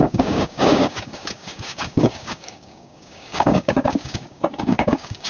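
Repeated wooden knocks and clunks of veneered MDF panels being handled and set down on a workbench, in two bursts with a quieter pause in the middle.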